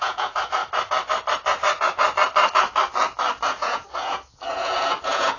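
Hens clucking in a rapid, even run of about six or seven clucks a second, broken briefly a little past four seconds in.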